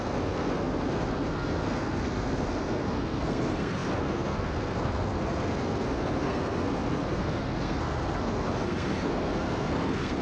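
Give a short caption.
Flexwing weight-shift microlight's engine running steadily, mixed with heavy wind rushing over the microphone.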